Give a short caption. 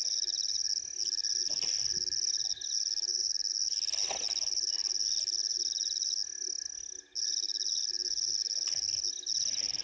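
Night chorus of frogs and insects at a waterhole.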